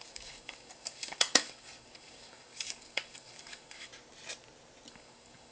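Small paper envelope being unfolded and handled, giving faint rustling and scattered crisp clicks, the sharpest pair about a second in.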